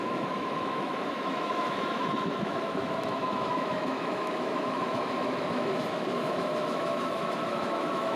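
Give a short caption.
Electric trains at a station platform.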